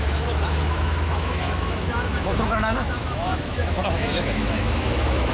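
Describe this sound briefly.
Roadside ambience: a steady low rumble of traffic on a highway, with people's voices talking in the background.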